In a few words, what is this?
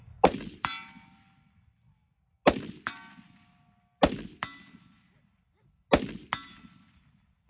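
rifle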